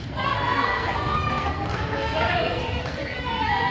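Raised voices calling out in a reverberant gymnasium during wheelchair basketball play, over a steady low rumble.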